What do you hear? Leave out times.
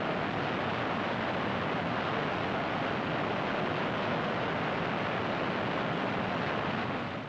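Avro Arrow's Pratt & Whitney J75 turbojet on a ground run, its exhaust going into a steaming detuner.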